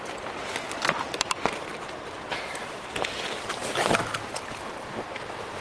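Footsteps on rocky ground scattered with dry leaves, with clothing rustle and camera handling, over a steady background rush. A cluster of sharp clicks comes about a second in, and a louder scuffing swell comes about four seconds in.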